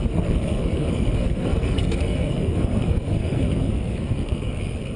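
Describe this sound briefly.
Wind rushing over a helmet-mounted camera's microphone and tyre rumble from a Santa Cruz Nomad mountain bike rolling down a dirt trail.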